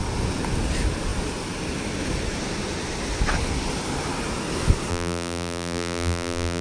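Choppy estuary water washing and breaking against the rocks and jetty, with wind buffeting the microphone. A single short thump about four and a half seconds in.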